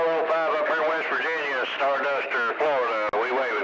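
A voice coming in over a CB radio receiver, talking without a break, with a faint low hum underneath.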